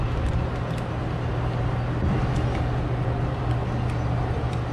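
Light plastic clicks and handling noises from trying to push an electrical connector onto a new EVAP purge solenoid, with the connector not seating, over a steady low hum. The most distinct click comes about two seconds in.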